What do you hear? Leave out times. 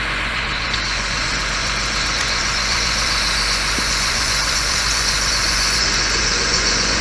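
Ford 6.6 L inline-six diesel engine of a 1989 F800 truck running steadily, with an even hum.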